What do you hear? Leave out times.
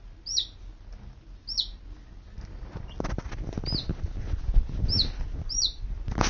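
Baby chicks peeping.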